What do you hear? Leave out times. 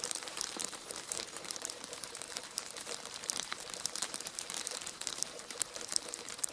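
Falling snow pattering faintly on snow-laden conifer branches and snowy ground: a dense spatter of tiny irregular ticks over a soft hiss.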